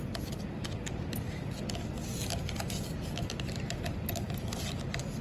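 Plastic spoon stirring salt into soapy water in a plastic cup, with light irregular clicks and taps as it knocks and scrapes the sides of the cup, over a steady low hum.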